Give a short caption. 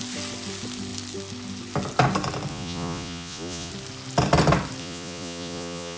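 Sliced onions sizzling steadily in hot sunflower oil in a granite-coated wok.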